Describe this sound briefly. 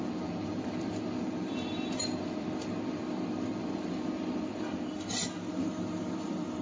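Steady hum of an induction cooktop heating a cast iron pan of adai batter.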